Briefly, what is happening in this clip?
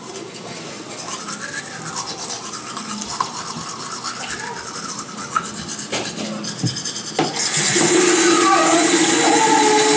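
Manual toothbrush scrubbing teeth, a soft scratchy brushing with non-foaming liquid toothpaste.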